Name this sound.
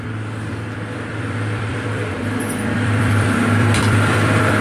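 chalk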